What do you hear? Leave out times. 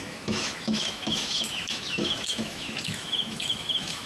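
Close eating sounds from a steel plate.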